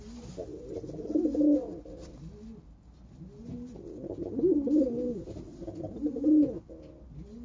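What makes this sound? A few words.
pigeon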